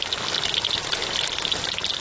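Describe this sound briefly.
Battered pork rib pieces deep-frying in hot oil in a wok.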